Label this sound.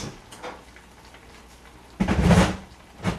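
kitchen tap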